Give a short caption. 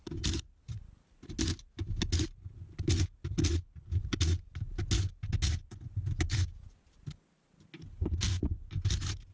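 Ryobi cordless driver running in many short trigger bursts, undoing the bolts on an aluminium manual gearbox case so it can be split.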